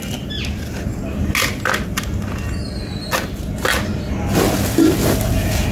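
A handful of sharp knocks and crunches as a cement flower pot is handled and set down on a tiled floor, with dry potting soil crumbling.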